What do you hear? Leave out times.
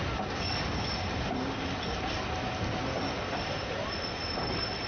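Steam-hauled heritage train carriages running along the track.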